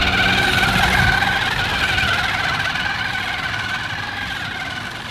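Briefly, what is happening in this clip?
A 1/10-scale RC car's motor and gears whining at a steady pitch as it drives.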